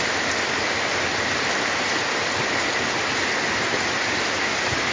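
Heavy rain falling steadily on trees and tall grass, an even hiss with no breaks.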